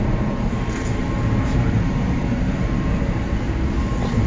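Basement heating equipment running: a steady low rumble with a faint steady hum, and a few faint clicks.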